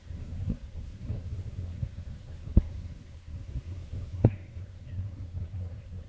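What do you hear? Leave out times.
A low steady hum with irregular soft thumps and scattered sharp clicks.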